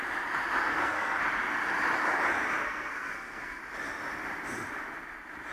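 Steady rush of wind on a bicycle-mounted camera's microphone mixed with tyre and road noise from riding on a wet road, swelling in the middle and easing off toward the end.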